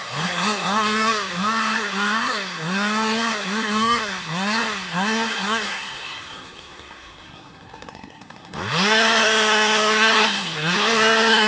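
Husqvarna 560XP two-stroke chainsaw limbing a felled tree. The engine is held at full throttle and bogs down briefly about twice a second as it snips through branch after branch. It drops back to idle for a couple of seconds, then revs high again with one more dip near the end.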